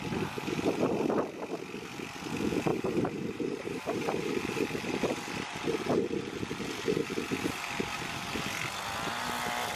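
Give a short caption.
Gas-powered string trimmer running under load, its line rattling as it cuts along the sidewalk edge.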